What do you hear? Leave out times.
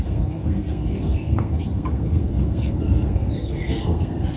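Wild birds chirping and calling in short scattered notes.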